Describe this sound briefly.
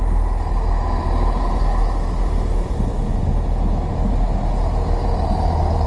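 Great Western Railway Networker Turbo diesel multiple unit moving slowly past along the platform.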